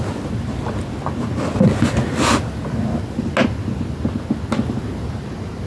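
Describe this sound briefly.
Handling noise from a boxed light-up Ghostface Scary Peeper: the cardboard and plastic-windowed box rustles and knocks as it is moved about.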